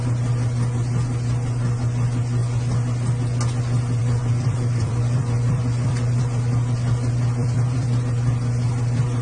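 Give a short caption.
Washing machine running with a steady low hum that does not change, with a faint tick now and then.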